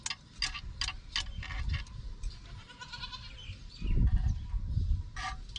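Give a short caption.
A hand sloshes through buttermilk in a clay pot, gathering churned butter, with a run of small wet clicks and splashes.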